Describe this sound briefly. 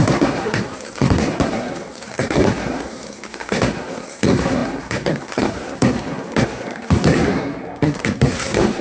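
A fireworks display going off in rapid succession: dense, repeated sharp bangs and crackling bursts, with people's voices in between.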